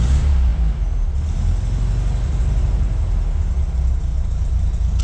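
VW Beetle's air-cooled flat-four engine running steadily just after a cold start; its carburettors have no choke, so it is running cold on the throttle.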